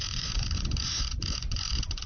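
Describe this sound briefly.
Spinning reel's drag clicking rapidly as a hooked tope pulls line off against it, with wind on the microphone.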